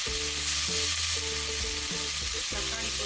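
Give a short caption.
Chopped onions and curry leaves frying in oil in a stainless steel pot, sizzling steadily, while a slotted metal spoon scrapes and clinks against the pot as they are stirred.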